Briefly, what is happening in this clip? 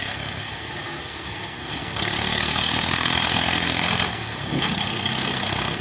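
Diesel tractor engine labouring as it hauls a loaded trailer up a rutted dirt track, its note rising and falling with the throttle.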